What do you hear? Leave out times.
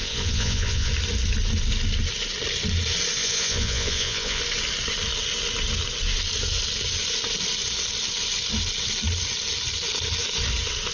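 Breaded trout pieces sizzling in hot oil in a deep pot, with knocks and scrapes of a slotted spatula against the pot as the pieces are turned and lifted out.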